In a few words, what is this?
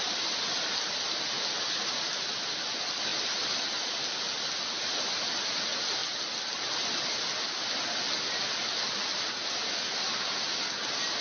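rain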